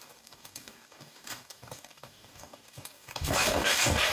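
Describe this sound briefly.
Bacon, onions and chopped water chestnuts sizzling faintly in a hot frying pan.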